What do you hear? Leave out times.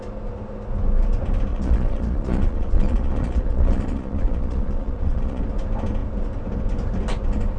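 Tram running along city track, heard from inside the driver's cab: a low rumble of wheels on rails that swells and eases, a steady hum, and scattered clicks and knocks as the wheels cross rail joints and track crossings.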